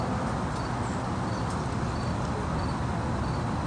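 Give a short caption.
Outdoor garden ambience: a steady low rumble.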